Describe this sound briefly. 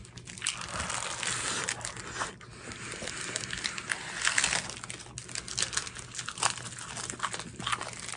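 Plastic film wrapper of a convenience-store tuna-mayonnaise triangle kimbap crinkling and crackling close to the microphone as it is torn open and handled, in irregular bursts.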